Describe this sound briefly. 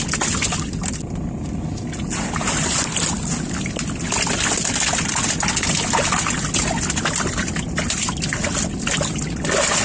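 Water splashing and dripping in uneven bursts as a wet fishing net is pulled out of the lake, with scattered clicks and knocks.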